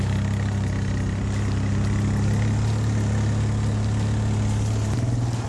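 ATV (quad bike) engine running under way, with a steady low drone whose note rises slightly about four and a half seconds in.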